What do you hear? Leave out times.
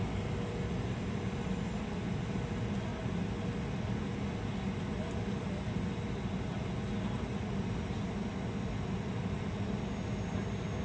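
Steady cabin noise of a jet airliner in flight: engine and airflow noise heard from inside, a low, even rumble with faint steady whining tones above it.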